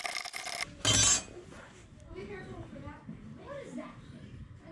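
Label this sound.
power saw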